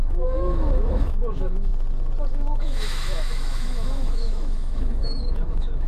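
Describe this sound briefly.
Loud, steady engine and road rumble of a vehicle on the move.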